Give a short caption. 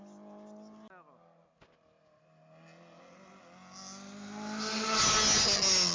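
Rally cars racing past one after another on a tarmac special stage, engines revving hard with the pitch rising and falling through the gears.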